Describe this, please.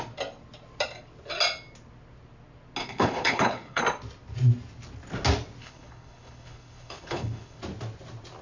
Sound effects > Objects / House appliances
Making lunch
The sound of me making myself a salad for lunch. Includes washing dishes, chopping, etc.
cooking, field-recording, plates, kitchen, dishes